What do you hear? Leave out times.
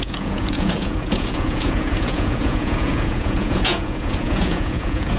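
Tractor engine running steadily while a screw cone log splitter bores into a log, the wood cracking and splintering with sharp cracks now and then.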